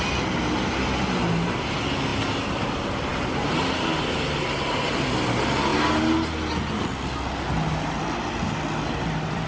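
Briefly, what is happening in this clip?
Lowered Honda Civic hatchback.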